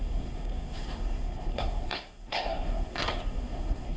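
Rustling and handling of a stiff banjo skin as it is stretched and tacked onto the wooden rim, with a few sharp clicks about halfway through as tacks are pressed in.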